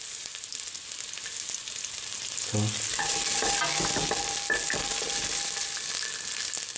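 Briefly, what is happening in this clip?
Whole shallots frying in hot oil in a steel pan: a steady sizzle, with small clicks and scrapes as they are stirred around the pan.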